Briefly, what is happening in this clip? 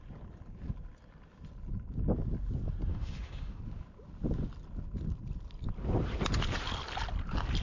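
Wind rumbling and buffeting on a head-mounted camera's microphone, with scattered short crunches and rustles of movement on snow-covered ice.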